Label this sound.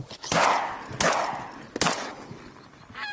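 shotgun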